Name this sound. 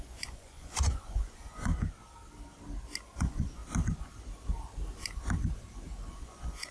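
computer keyboard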